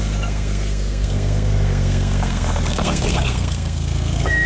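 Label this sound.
engine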